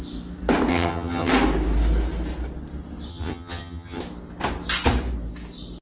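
Aluminium baking pan being put on a metal oven rack and the oven door shut: a series of knocks and clatters over a low rumble.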